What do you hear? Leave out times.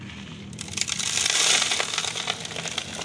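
Sand poured from a bucket into the bed of a miniature model truck.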